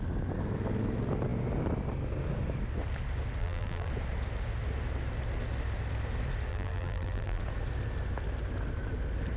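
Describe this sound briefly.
Wind buffeting the microphone over the running 998 cc parallel-twin engine of a 2016 Honda Africa Twin, its note rising and falling with the throttle, with tyres crunching on gravel.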